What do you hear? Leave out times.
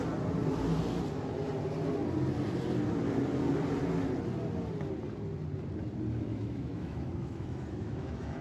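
Engines of a field of wingless open-wheel dirt-track race cars running as the pack circles the oval.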